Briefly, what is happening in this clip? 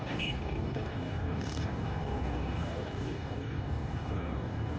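Busy street ambience: steady traffic and background chatter around a roadside food stall.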